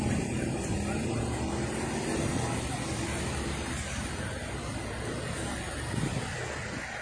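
A car engine running close by, a steady low rumble with a faint hum that fades about halfway through, under faint voices.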